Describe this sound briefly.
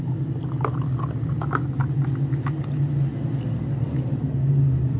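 Blended pineapple and cucumber juice pouring into a glass over ice.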